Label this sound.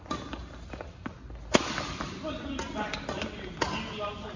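badminton racket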